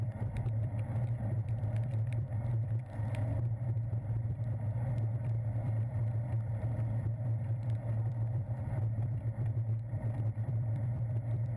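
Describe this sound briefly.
Steady, loud low rumble of wind and road vibration picked up by a handlebar-mounted GoPro Hero 2 on a bicycle rolling over wet pavement, with scattered faint ticks.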